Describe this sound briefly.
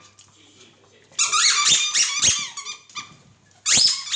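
A squeaky toy ball squeaking rapidly as a puppy chews it. The squeaks come in three bursts.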